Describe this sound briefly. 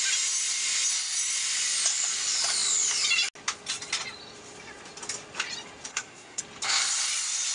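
Wooden jig pieces handled and fitted together on a wooden workbench: scraping, light knocks and clicks of wood on wood, over a steady hiss.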